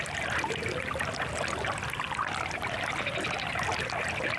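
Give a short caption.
Water trickling and babbling.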